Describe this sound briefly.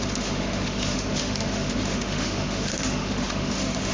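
A small dog crunching and chewing a crisp lettuce leaf, a run of quick irregular crunchy clicks, over a steady low hum.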